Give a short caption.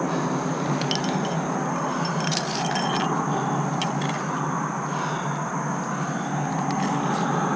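Metal climbing gear, carabiners and quickdraws on the climber's rack, jingling and clicking now and then as the climber moves up the rock.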